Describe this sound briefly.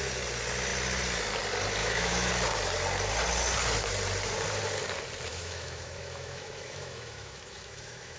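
Land Rover Freelander 2 SUVs driving slowly past one after another on a gravel track: engine running and tyres on gravel.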